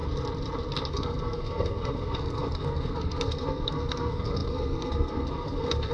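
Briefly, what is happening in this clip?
Underwater sound picked up by a submerged camera: a steady mechanical hum with a low rumble and a few held tones, under a constant crackle of small sharp clicks.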